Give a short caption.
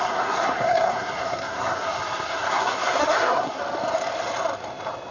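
Electric drive motor and gearbox of a Traxxas TRX-4 RC crawler whining, the pitch wavering up and down with the throttle as it crawls over rock and dirt.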